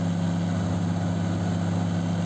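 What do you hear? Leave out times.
Mahindra 575 and New Holland 3630 diesel tractor engines running hard under load in a tractor tug-of-war.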